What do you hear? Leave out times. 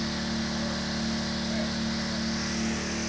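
Gas-engine pressure washer running steadily at full throttle, with the loud hiss of its high-pressure spray hitting concrete.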